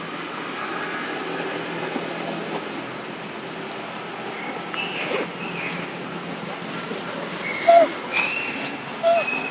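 Several short, high, bending animal calls in the second half, two of them louder near the end, over a steady outdoor background.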